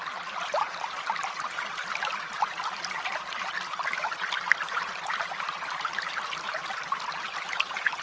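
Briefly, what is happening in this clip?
Steady sound of running, trickling water.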